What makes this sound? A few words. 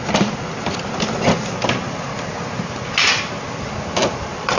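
printer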